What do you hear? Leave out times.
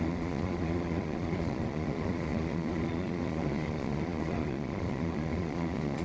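Steady cabin noise inside an Airbus A350-900 on descent: the low rumble of airflow and its Rolls-Royce Trent XWB engines at reduced thrust, with a faint steady whine above it.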